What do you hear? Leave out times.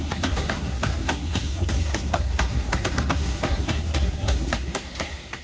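Freight train of loaded tank cars rolling past, wheels clicking rapidly and steadily over the rail joints. The sound is heaviest.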